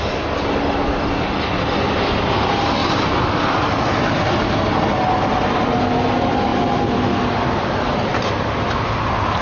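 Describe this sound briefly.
A double-trailer road train on an A-converter dolly reversing: a steady rumble of the rig and its tyres rolling on pavement, with faint wavering squeals from the running gear.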